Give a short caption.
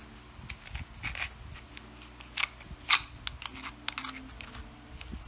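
Small metal clips and spring plates being worked onto a tail-light housing with a screwdriver: a few sharp clicks and scrapes of metal.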